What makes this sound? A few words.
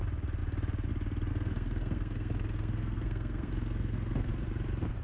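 motorcycle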